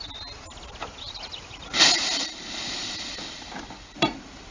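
Narrow-gauge steam locomotive letting out a sudden loud blast of steam at the cylinders about two seconds in, easing into a steady hiss for about a second and a half. A single sharp knock follows near the end.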